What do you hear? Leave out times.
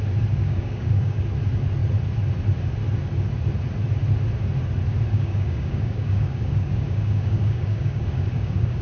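Steady low rumble of a car driving, heard from inside the cabin.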